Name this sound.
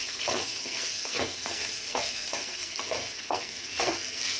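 spatula stirring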